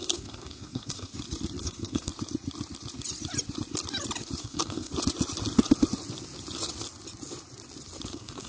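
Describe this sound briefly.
Bicycle tyres crunching through fresh snow as the bike is ridden: a dense, continuous run of small crunches and crackles.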